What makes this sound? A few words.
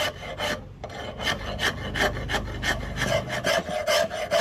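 rasp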